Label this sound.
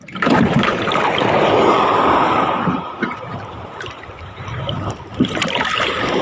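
sea waves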